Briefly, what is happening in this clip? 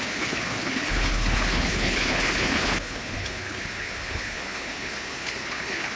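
Rushing water of a swollen monsoon stream.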